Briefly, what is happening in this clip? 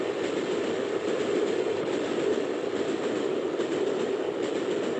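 Steam locomotive running on the line, heard from its footplate: a steady, loud rumble with faint irregular clatter over it.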